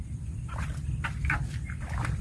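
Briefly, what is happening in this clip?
Rustling of water spinach leaves and light splashing as an angler moves a long fishing pole and line through the weeds, over a steady low rumble.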